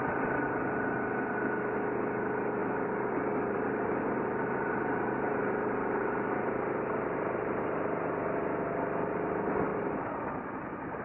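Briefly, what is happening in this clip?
Go-kart's small engine running at a steady, held speed, heard from on board the kart.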